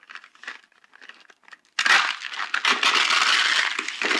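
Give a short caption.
Dry, brittle soap flakes and shards crushed and crumbled between the hands: a dense crunching and crinkling that comes in several stretches, split by short breaks.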